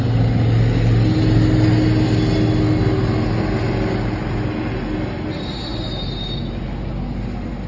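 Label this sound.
vehicle engine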